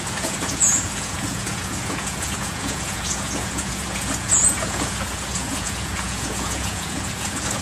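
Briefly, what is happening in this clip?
Steady rain falling, an even hiss throughout.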